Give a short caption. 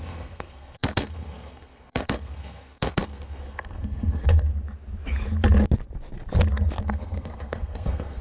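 AR-15 rifle firing right at the rifle-mounted camera.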